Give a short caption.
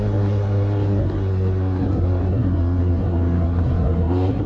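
Small engine of a homemade cardboard-bodied airplane go-kart running as it drives along the street.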